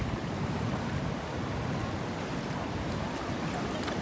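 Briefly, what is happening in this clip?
Small waves washing in over wet sand.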